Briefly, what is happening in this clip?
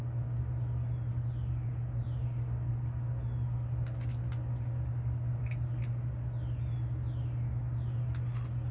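Cats crunching dry kibble, irregular sharp clicks, over a steady low hum, with small birds chirping now and then in the background.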